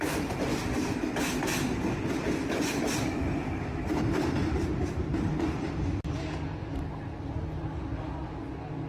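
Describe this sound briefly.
Passenger train running past on the adjacent track.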